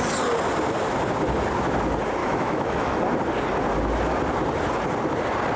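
InterCity 125 high-speed train passing through a station at speed: a loud, steady rush of wheels on rail and moving air. A brief falling high whistle sounds just after the start and again near the end.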